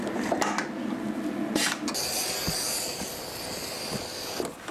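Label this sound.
leatherworking tools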